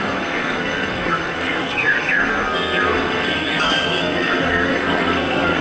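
Many small birds chirping together: a dense chorus of quick, short, falling chirps over a steady hiss.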